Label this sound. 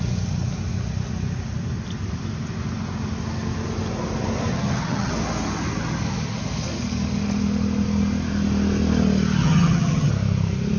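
vehicle engine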